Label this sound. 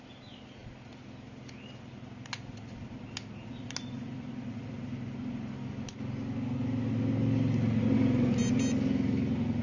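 vehicle engine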